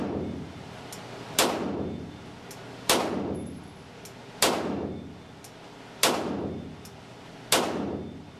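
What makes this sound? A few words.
pistol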